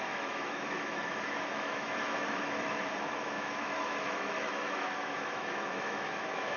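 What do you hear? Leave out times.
Haas TL-2 CNC lathe running with its spindle turning: a steady machine whir with several held tones.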